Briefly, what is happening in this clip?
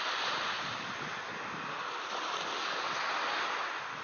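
Seashore ambience: waves washing and wind blowing on the microphone, with no distinct bird calls.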